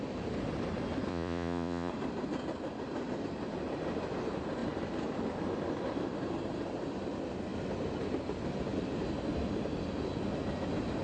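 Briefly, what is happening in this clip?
Freight train cars rolling past steadily on the rails.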